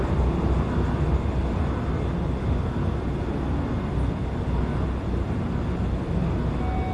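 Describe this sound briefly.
Steady running noise of a moving vehicle, a low rumble with some faint whining tones.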